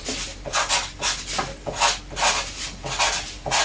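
Felt-tip marker writing on paper: a run of short scratchy strokes at irregular spacing as words and a number are handwritten.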